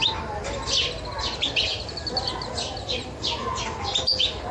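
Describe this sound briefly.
Small caged songbirds chirping.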